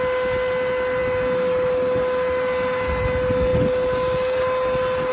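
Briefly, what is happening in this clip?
Carpet extractor's vacuum motor running with a steady high whine over a hiss of suction as its clear nozzle is worked over wet, foamed car carpet.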